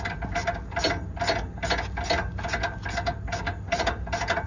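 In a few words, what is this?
ratchet wrench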